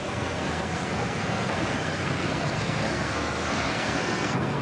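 Steady running noise of a motor vehicle: a low engine hum under an even rush of road noise.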